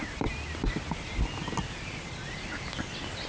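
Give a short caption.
Dawn chorus of many birds singing over the lake, faint against a soft outdoor hiss.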